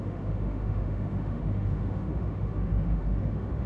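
Steady low hum and rumble, unchanging, with no distinct events.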